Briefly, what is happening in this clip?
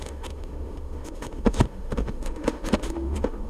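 Small ratchet clicking and tapping as it undoes the screws of a car's plastic undertray, with irregular sharp clicks and knocks of tool against metal and plastic.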